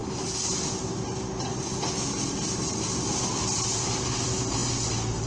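Excavators' diesel engines running steadily under hydraulic load, with a low hum and a harsher clatter swelling every second or two as they work broken concrete.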